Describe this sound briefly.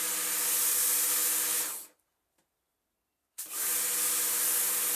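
Kärcher K2 pressure washer running with the gun's trigger held: a steady electric motor and pump hum under the hiss of the spray.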